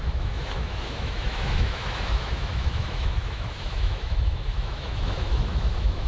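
Ocean surf washing onto a rocky shore as a steady rush, mixed with wind buffeting the microphone in a low, gusty rumble.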